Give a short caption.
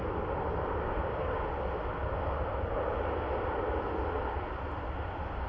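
Jet airliner's engines and airflow during the landing roll-out of an Airbus A330-300 with Rolls-Royce Trent 700 engines.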